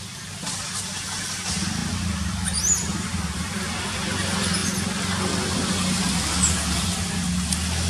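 Low, steady motor vehicle engine rumble that grows louder about one and a half seconds in and holds, with a few short high chirps over it.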